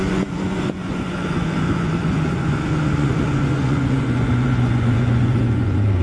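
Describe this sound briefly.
Honda CB1100SF X11's inline-four engine under way, with heavy wind rush on the helmet microphone.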